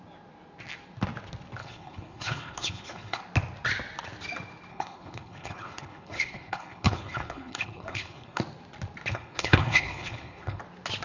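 A table tennis rally: the celluloid ball is struck by rubber-faced paddles and bounces on the table, in fast, uneven clicks and knocks that begin about half a second in. Short squeaks from the players' shoes on the court floor come between the hits.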